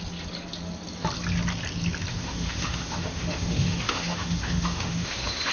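Hot oil sizzling and crackling in a deep fryer around breaded shrimp, louder and busier from about half a second in, over a steady low hum.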